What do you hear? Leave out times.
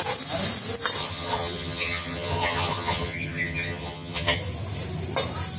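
Shallots and garlic sizzling in hot oil in a wok while a spatula stirs and scrapes them, with many clicks of the spatula against the pan.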